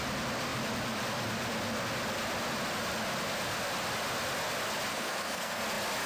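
Steam excursion train passing close: a loud, steady rushing noise with no distinct beat.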